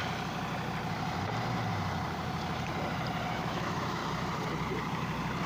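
A motor vehicle's engine idling steadily, a low even hum.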